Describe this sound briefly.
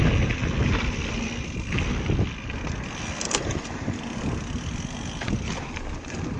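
Mountain bike rolling along a dirt singletrack, with wind buffeting the microphone and a constant rumble of tyres on the trail. Short clicks and rattles from the bike come through over bumps.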